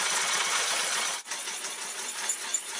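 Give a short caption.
Homemade single-cylinder model steam engine running fast on compressed air, a rapid, even mechanical clatter from its piston, valve and flywheel.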